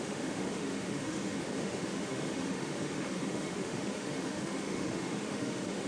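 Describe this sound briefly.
Steady engine and road noise heard inside the cab of a military vehicle driving on a dirt road, an even drone with no changes.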